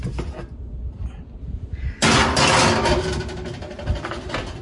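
Oven door opening and a metal sheet pan sliding onto the oven rack: a sudden scraping rush about two seconds in that fades over the next couple of seconds, with light knocks before it and a sharp knock near the end.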